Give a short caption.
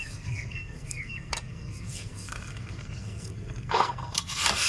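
Onion being cut and peeled by hand with a curved sickle-like knife: a few light cuts and clicks.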